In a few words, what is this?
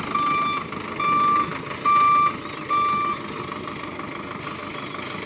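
dump truck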